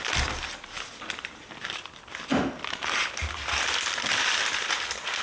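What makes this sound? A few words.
food handling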